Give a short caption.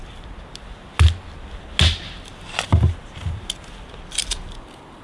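An axe splitting firewood on a chopping stump.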